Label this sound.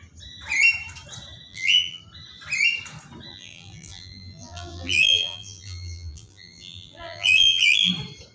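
parrot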